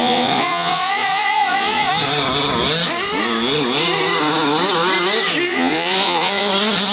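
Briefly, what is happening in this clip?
Radio-controlled off-road buggy's small engine running hard, revving up and easing off again and again as it laps the dirt track, its pitch rising and falling quickly.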